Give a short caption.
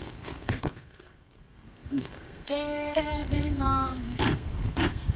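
A wooden stick striking a plastic wheelie bin.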